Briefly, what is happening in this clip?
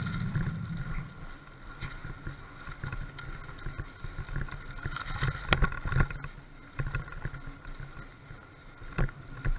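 Mountain bike rolling over a rough forest dirt track: a steady low rumble and rattle of tyres and frame.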